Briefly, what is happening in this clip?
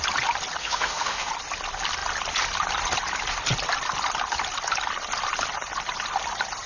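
Water trickling steadily through a newly dug mud channel, with many small splashes and drips: the channel has broken through and water is running along it.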